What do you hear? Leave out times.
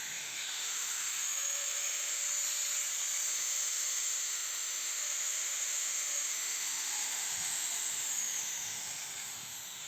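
Stanley STGS6-100 4-inch angle grinder running unloaded at full speed, a test run after its armature bearing and carbon brushes were replaced.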